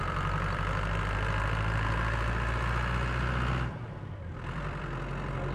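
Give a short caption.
A John Deere tractor's diesel engine running steadily under load as it hauls a loaded dump trailer across the field.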